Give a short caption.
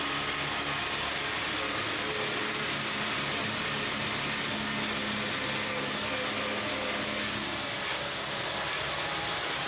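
Steady running noise and engine drone heard from inside a moving vehicle, with a few low hum tones held over an even rush of noise.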